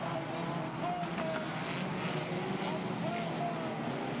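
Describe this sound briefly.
Several banger-racing cars' engines running and revving together, their pitches repeatedly rising and falling and overlapping.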